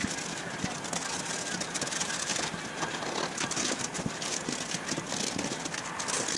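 Utility knife cutting through cardboard: an irregular scratchy scraping with many small clicks, along with the rustle and scrape of the cardboard sheets being lifted and shifted on a steel workbench.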